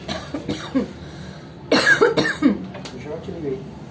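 A person coughing, a short burst of two or three coughs about two seconds in, with brief quiet speech-like sounds before and after.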